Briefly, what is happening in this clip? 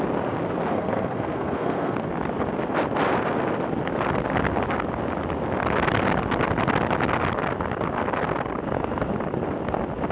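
Wind blasting across the microphone of a Yamaha YBR125 motorcycle at road speed.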